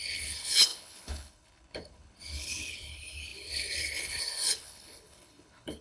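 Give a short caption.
Steel knife blade sharpened on a whetstone: two long scraping strokes across the stone, each ending in a sharper scrape.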